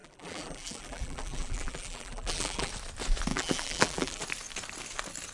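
Hiking boots scuffing and crunching on loose rock and gravel while scrambling up a sandstone step, with small stones clinking and clattering. The sharp clicks are thickest in the middle of the stretch.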